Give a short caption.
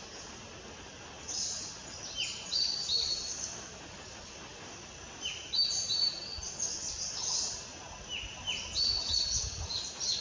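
Birds calling.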